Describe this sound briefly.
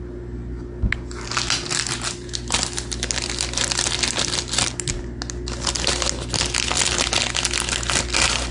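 Wrapping being crinkled and torn by hand, out of sight: a few separate clicks.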